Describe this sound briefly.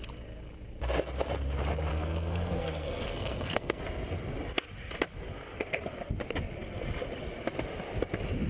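Skateboard wheels rolling on concrete, broken by sharp clacks of the board popping and landing tricks several times.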